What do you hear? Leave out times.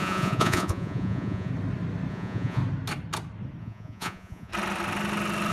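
GDB-430D bar tacking sewing machine sewing four bar tacks.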